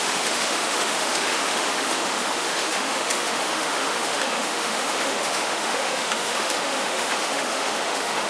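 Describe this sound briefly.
Steady rain, an even hiss with scattered sharp ticks of individual drops striking a surface.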